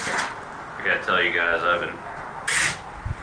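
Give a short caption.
Shovel digging into a pile of anthracite rice coal and tipping it into a bucket: a few short, sharp scrapes.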